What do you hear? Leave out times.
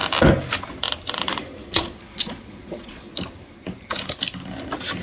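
Pages of a large hardcover book being turned and riffled by hand.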